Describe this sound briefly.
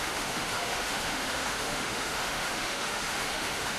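Steady, even rain: a dense hiss of many drops that does not let up. Faint soft tones sound now and then underneath.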